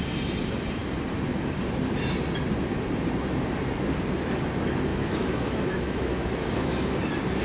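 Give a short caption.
Freight train cars rolling past: a steady loud rumble of steel wheels on the rails, with high, drawn-out wheel squeal coming and going over it.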